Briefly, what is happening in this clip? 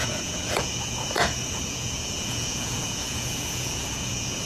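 Steady, high chirring of insects, unbroken throughout.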